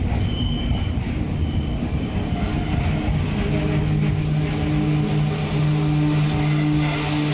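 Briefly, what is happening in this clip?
Class EF64 electric locomotive passing.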